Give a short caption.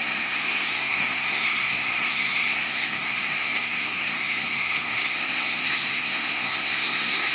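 Vertical band sawmill running steadily while wooden blocks are hand-fed through its blade: a continuous high whine and hiss with a faint regular ticking.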